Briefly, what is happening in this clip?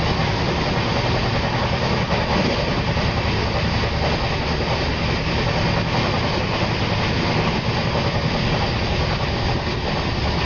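Passenger train running along the track, heard from inside the coach as a steady low rumble of wheels and running gear.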